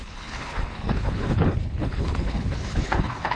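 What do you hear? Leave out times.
Mountain bike riding down a dirt trail: wind buffets the action camera's microphone over a steady rumble of tyres on the ground, with frequent short knocks and rattles from the bike over bumps.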